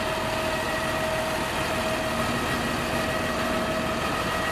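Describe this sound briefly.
Fendt 936 Vario tractor's six-cylinder diesel idling steadily, with a steady high whine over the engine note.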